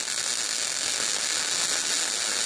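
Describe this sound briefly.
Arc welder running a continuous bead, a steady unbroken crackling sizzle, as a galvanized eye bolt is welded onto the smoker's steel.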